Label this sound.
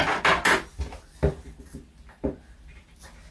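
scissors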